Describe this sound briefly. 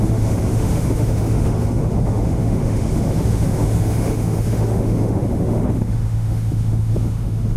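Steady low drone of a small fishing boat's engine passing close offshore, over wind and waves washing on the rocks.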